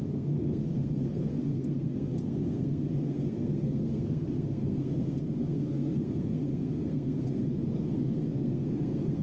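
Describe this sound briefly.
Steady low rumble of an airliner's jet engines and rushing air, heard inside the passenger cabin.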